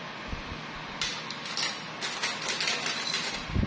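Philippine one-peso coins clinking together in irregular little clusters as they are handled and sorted by hand, with a soft thump near the end.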